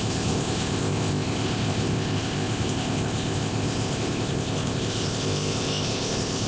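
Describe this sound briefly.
Aquarium pump running with a steady electric hum and a wash of moving water.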